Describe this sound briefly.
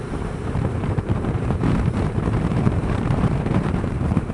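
Kawasaki Versys 650's parallel-twin engine running at road speed under wind rush on the microphone.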